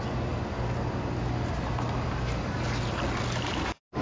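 Steady low mechanical hum under a wash of background noise, with a few faint clicks; the sound cuts out completely for a moment near the end.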